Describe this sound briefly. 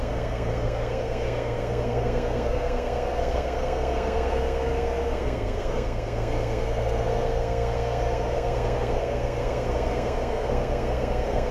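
Motorcycle engine running under way.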